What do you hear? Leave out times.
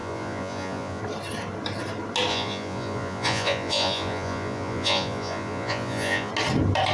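Metal spoon scraping thick besan batter out of a steel bowl into a metal kadhai, with about nine short, sharp clinks of spoon against metal spread through it.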